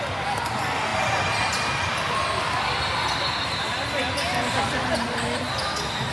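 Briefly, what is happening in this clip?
Basketballs bouncing on a hardwood court with short, high sneaker squeaks, over a steady babble of many voices in a large, echoing hall.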